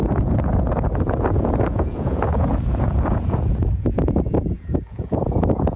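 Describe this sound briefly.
Wind buffeting the camera microphone.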